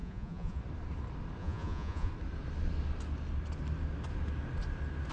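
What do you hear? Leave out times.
Outdoor ambience on an open rooftop: a steady low rumble of wind on the microphone over faint distant road traffic.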